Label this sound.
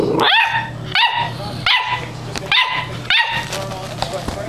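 puppy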